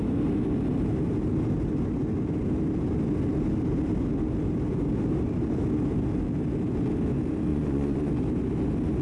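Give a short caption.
Boeing 757-200 cabin noise during the climb after takeoff: a steady, loud, low drone of the jet engines at climb thrust and the rush of air past the fuselage, heard inside the cabin.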